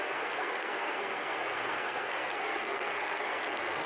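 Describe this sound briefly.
A river flowing steadily, a constant rushing of water, with scattered faint high ticks through it.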